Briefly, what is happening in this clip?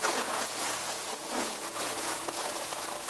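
Large sheet of clear plastic film rustling and crinkling irregularly as people move beneath it.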